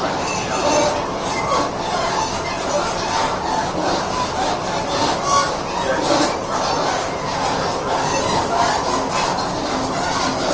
on the train to Mascot Station - junction of compartment